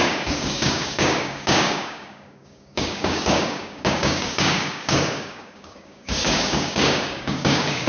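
Boxing gloves punching focus mitts: a run of sharp smacks, about two to three a second, each ringing briefly in the room, with two short pauses.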